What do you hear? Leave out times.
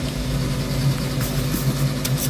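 Paper rustling and crinkling as a booklet is handled and opened by hand.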